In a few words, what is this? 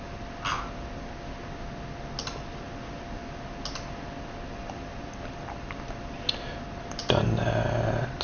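mouse clicks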